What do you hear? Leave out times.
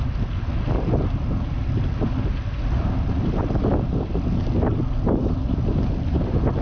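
Steady wind and road rumble from riding a vintage road bicycle, heard through a handlebar-mounted camera.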